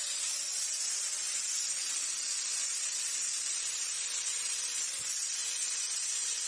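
Angle grinder running steadily with its disc pressed against sandpaper, a constant high hiss of abrasion.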